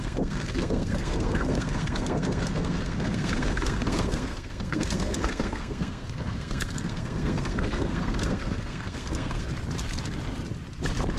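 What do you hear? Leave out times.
Mountain bike ridden over a rough dirt trail: a steady rumble of tyres and wind on the microphone, with frequent knocks and rattles from the bike over bumps.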